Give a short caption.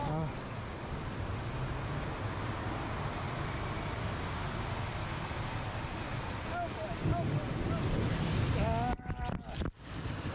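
Rushing water of a raft water slide, with waterfalls pouring alongside and over the raft.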